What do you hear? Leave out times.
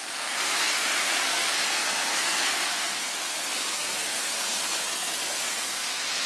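Waterfall crashing down a rock face into a pool, heard close.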